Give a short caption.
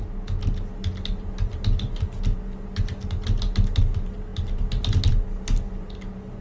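Typing on a computer keyboard: a run of irregular keystrokes as a terminal command is typed out, over a faint steady hum.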